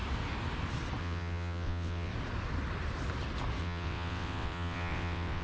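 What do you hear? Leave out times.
Steady low rumble of wind and moving water on the microphone, with a few short, sharp splashes and knocks from a hooked striped bass thrashing at the water's surface as it is landed.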